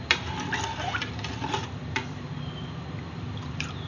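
Metal spoon stirring bael sharbat in a bowl: faint liquid swishing with a few light clicks and taps of the spoon against the bowl, most of them in the first two seconds and one more near the end.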